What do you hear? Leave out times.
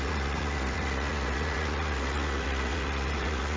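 Kubota L4701 tractor's diesel engine running steadily under load, heard from the operator's seat while it pushes snow.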